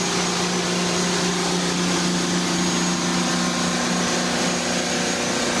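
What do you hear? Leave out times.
Detroit Diesel generator set running at steady governed speed, a constant loud engine drone with an unchanging low note.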